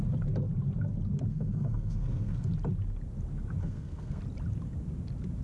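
Wind rumbling on the microphone and water lapping against a kayak, with scattered light clicks and knocks from gear on board.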